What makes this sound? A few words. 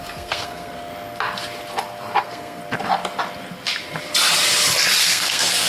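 water tap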